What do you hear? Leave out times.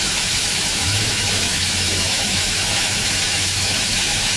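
Marinated lamb pieces sizzling in hot oil in a non-stick frying pan.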